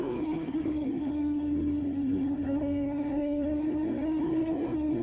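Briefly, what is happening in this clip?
Onboard sound of a racing sport bike's engine held high in the revs at speed, its pitch sagging and climbing slowly as the rider works through the corners.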